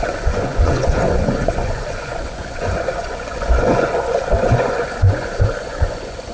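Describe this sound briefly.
Pool water heard from under the surface: a muffled steady rumble with bubbling from swimmers' strokes and kicks.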